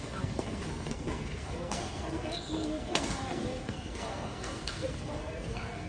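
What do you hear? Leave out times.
Badminton rackets striking shuttlecocks on several courts, giving sharp cracks at irregular intervals, mixed with short high squeaks and a background of distant players' chatter.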